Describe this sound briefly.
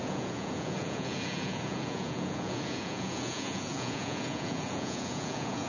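Three-colour printing, slotting and die-cutting machine for corrugated cartons running at speed, a loud, steady mechanical noise as cardboard sheets are fed through it.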